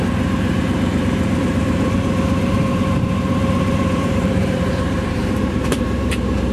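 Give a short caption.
A 327 cubic-inch small-block V8 with headers, in a 1967 Chevrolet Camaro RS, idling steadily.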